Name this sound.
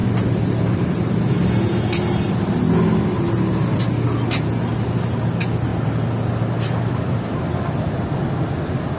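traffic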